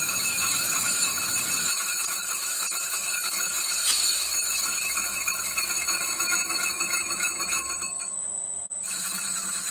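Metal lathe running with an aluminium pulley spinning in the four-jaw chuck while the tool takes a facing cut across its lower face: a steady machine whine with light metallic ringing. The higher whine briefly cuts out near the end.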